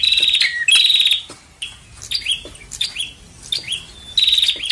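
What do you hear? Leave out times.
Prenjak (small Indonesian tailorbirds and prinias) calling noisily in loud, rapid bursts of sharp chirps, with short pauses between the bursts. This is a bird-lure recording meant to draw in prenjak.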